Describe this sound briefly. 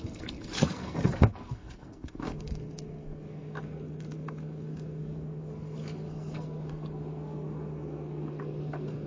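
A few knocks and clatters.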